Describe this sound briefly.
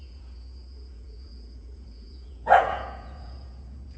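Shih Tzu puppy barking.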